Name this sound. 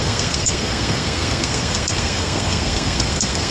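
keyboard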